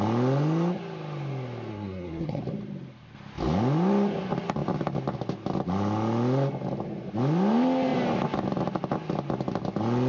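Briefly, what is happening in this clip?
BMW M140i's turbocharged 3.0-litre B58 straight-six, with an HJS 300-cell downpipe, Akrapovič slip-on and petrol particulate filter, revved repeatedly at standstill in Comfort mode. Quick throttle blips come first.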